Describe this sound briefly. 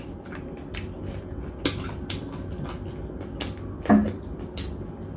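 Close-up eating sounds: crispy roast pig skin (lechon) crunching and crackling as it is chewed, with wet mouth sounds and scattered clicks.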